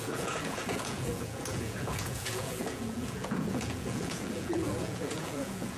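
Indistinct murmur of people talking in a room, with scattered light clicks and knocks.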